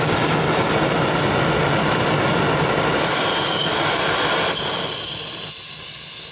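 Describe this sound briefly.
Homemade gas brazing torch burning with a steady rushing hiss of flame.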